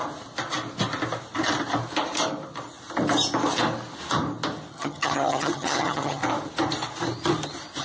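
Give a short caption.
Pliers and a screwdriver working at a washing machine's tub suspension rod, making irregular clicks, knocks and scraping of metal and plastic as the rod is worked loose.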